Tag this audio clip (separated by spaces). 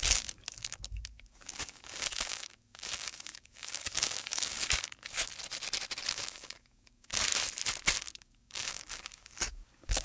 amazon bubble-mailer envelope foley handle open opening opening-package packaging perforation plastic product rip ripple rustle shake shipment shipping-material squish tap tape tearing ziplock